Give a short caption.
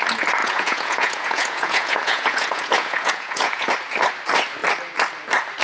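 Audience applauding.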